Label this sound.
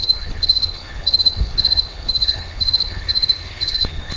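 cricket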